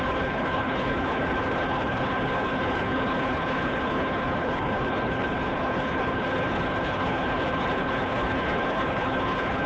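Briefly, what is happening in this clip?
Aircraft motor running at a constant speed under an even rush of wind, heard from a camera on board: a steady, loud drone with a few unchanging tones.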